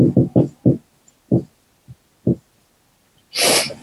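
A few faint short low sounds in the first second, then two single ones, and a sharp audible intake of breath near the end.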